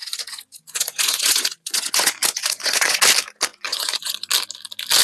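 Plastic candy-sushi wrapper crinkling and crackling as it is pulled open by hand, a dense run of loud sharp crackles.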